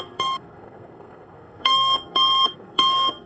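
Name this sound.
phone alarm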